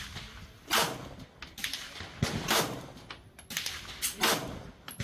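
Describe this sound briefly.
A 9mm Glock 19 Gen 5 pistol with a DPM recoil reduction spring system, fired one round at a time in slow aimed fire.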